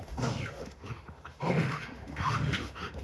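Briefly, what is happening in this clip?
Two dogs, a German Shepherd and a black dog, play-fighting.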